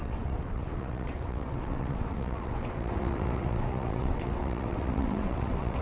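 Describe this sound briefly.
Steady outdoor traffic noise, a low rumble of road vehicles.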